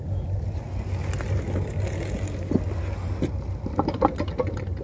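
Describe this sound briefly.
Steady low wind rumble on the microphone.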